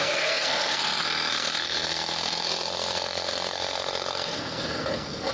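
Classic motorcycle engine running hard as the bike passes close by, its pitch falling as it goes past, then running on steadily as it climbs away. The sound drops off about four and a half seconds in.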